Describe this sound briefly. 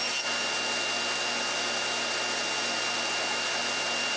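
Table saw running steadily while a box-joint jig carries a stack of pine boards through the blade to cut the finger slots.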